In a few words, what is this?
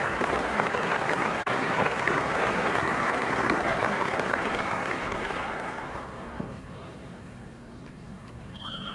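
applause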